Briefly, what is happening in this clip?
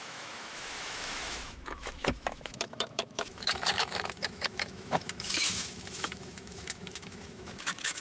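A string of close-up handwork sounds: soil and stones scraped and knocked, with many short sharp clicks and knocks.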